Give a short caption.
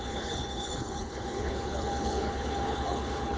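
Jet aircraft engine running steadily at idle, a constant whine over a low rumble.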